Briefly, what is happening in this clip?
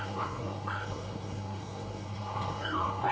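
Puppy giving a string of short whiny yips and whimpers.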